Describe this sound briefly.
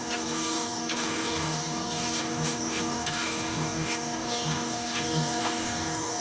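Electric jointer-planer running with a steady motor hum as a wooden board is pushed across its bed, with scattered light knocks.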